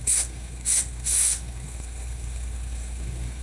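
Aerosol hairspray sprayed onto the bangs in six short hissing bursts over about two seconds, the last a little longer.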